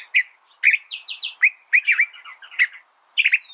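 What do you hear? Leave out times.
California thrasher singing.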